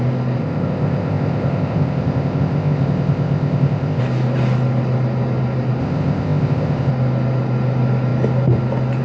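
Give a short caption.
A person biting and chewing a sandwich, faint under a steady low hum.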